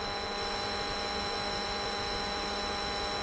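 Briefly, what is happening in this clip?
Steady electrical hum and whine with several constant tones.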